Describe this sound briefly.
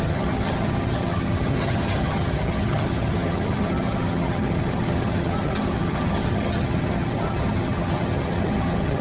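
Steady low drone of commercial kitchen machinery, with a few sharp clicks and clatters as a foam takeaway box and utensils are handled.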